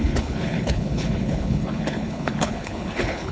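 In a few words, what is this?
footsteps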